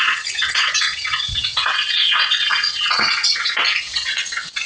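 Heavy rain falling: a steady hiss with many irregular sharp taps of drops striking close by.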